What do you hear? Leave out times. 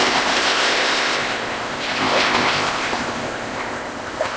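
Ocean surf.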